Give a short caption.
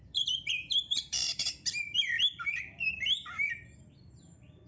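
Oriental magpie-robin of the black-breasted form (kacer dada hitam) singing.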